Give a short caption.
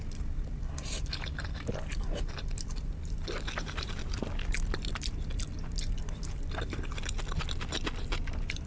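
Close-miked eating: chewing and wet mouth clicks as noodles and steamed momo dumplings are eaten, over a low steady hum.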